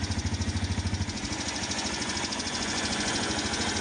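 Yamaha Jupiter Z1's single-cylinder four-stroke engine idling hot, heard up close from the right side, with the light ticking noise that is the owner's complaint. The cause found is excessive exhaust-valve clearance, and the mechanic says a right-side tick like this typically comes from the clutch housing.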